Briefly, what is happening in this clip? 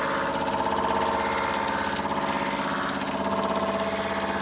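Cylinder head resurfacing machine running, its rotating wheel cutting across the face of a Perkins four-cylinder diesel head under a coolant spray: a steady machine hum with held tones, swelling and easing as the head passes under the wheel.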